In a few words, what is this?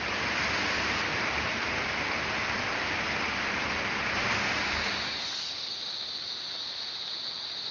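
insects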